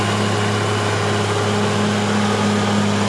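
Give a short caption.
Heavy diesel engines of several classic earthmoving machines, among them a motor grader, an excavator and motor scrapers, running at once: a steady, loud, low engine drone.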